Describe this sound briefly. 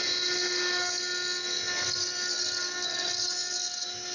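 CNC stone-carving router's spindle cutting into a white stone slab with a fine carving bit under coolant spray: a steady whine over a loud, high hiss of cutting.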